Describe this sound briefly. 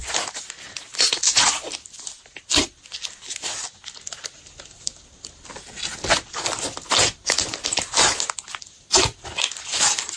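Glossy slime being squished, stretched and folded by hand: a quick, irregular run of sticky clicks and pops.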